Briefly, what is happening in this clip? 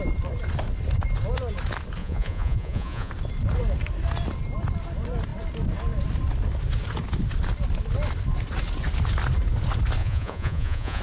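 Ox-drawn wooden cart loaded with sacks being pulled over wheat stubble: irregular knocks and clatter from the cart and hooves over a heavy low rumble. Short calls from a man's voice come through now and then.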